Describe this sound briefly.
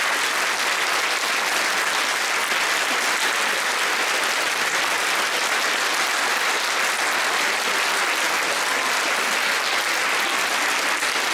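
Concert audience applauding, a dense, steady clapping.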